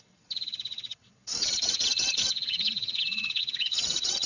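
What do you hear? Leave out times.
Bird-lure recording of ashy tailorbird (red-headed prenjak) calls.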